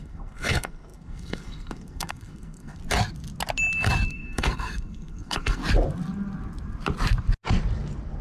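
Irregular sharp knocks and clicks, about a dozen, with a brief high ringing tone about four seconds in.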